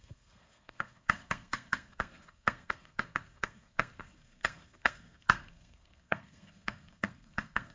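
Chalk writing on a blackboard: a rapid, irregular run of sharp taps and short scratches as letters are formed, starting about half a second in.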